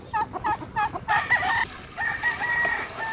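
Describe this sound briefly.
Chickens clucking in a quick run of about seven short notes.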